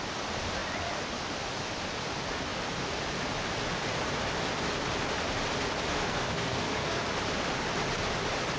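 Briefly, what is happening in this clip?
Rocky mountain stream rushing and splashing over boulders in small cascades.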